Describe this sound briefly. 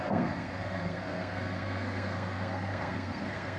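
Homemade hitch-mounted motorcycle loader's lift drive running steadily as it raises a touring motorcycle onto the back of a pickup.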